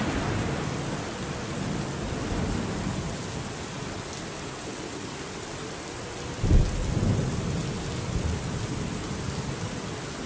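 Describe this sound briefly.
Steady rainfall in a thunderstorm.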